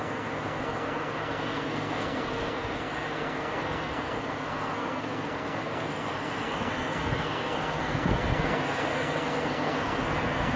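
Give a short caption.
Class 55 Deltic diesel locomotive 55022 'Royal Scots Grey' moving slowly with its twin Napier Deltic two-stroke engines running, the engine note steady and growing louder as it approaches.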